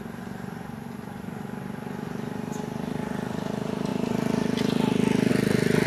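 A motor vehicle's engine approaching, its steady drone growing louder and loudest near the end.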